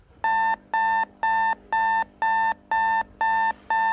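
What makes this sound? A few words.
alarm clock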